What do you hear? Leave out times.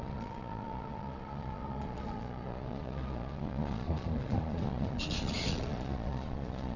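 London Underground train at a platform.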